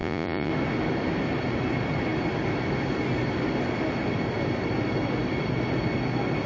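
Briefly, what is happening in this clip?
Israel Railways passenger train pulling into an underground station platform: a steady running rumble with high wheel squeal tones, gradually fading as the train moves off down the platform.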